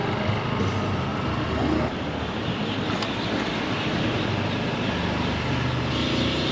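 Honda Click 160 scooter on the move: its small engine runs steadily under wind rush on the microphone, and the wind hiss grows stronger a little after five and a half seconds in.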